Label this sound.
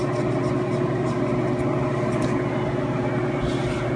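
hum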